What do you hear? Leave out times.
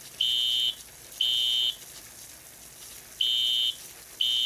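Fire alarm horn sounding the temporal-three evacuation pattern.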